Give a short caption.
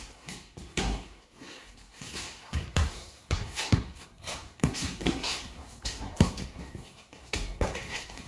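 A dog, with many irregular knocks and thumps, some of them low thuds.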